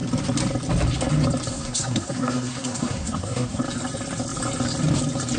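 Tap water running steadily into a stainless steel sink, with a few faint ticks over it.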